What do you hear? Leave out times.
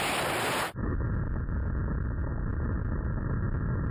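Wind rushing steadily over an action camera's microphone in skydiving freefall.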